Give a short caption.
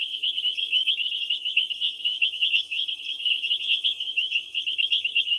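Dense night chorus of many small callers at a waterside, countless rapid high-pitched chirps overlapping into one steady shrill wall.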